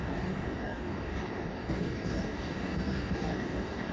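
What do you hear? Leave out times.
Amtrak Superliner bilevel passenger cars rolling past as the train pulls out: a steady rumble and clatter of steel wheels on rail, with a faint wheel squeal now and then.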